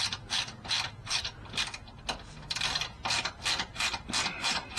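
Socket ratchet with a 7 mm socket clicking in quick repeated strokes as it backs out the bolts of the car's underbody panel. The clicking pauses briefly a little past two seconds in, then carries on.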